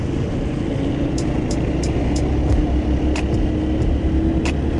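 Motorcycle riding on a wet road, heard from the bike: a steady engine hum over a loud wind rumble on the microphone, with a scatter of short, sharp ticks from about one and a half seconds in.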